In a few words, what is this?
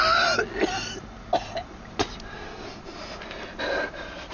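cough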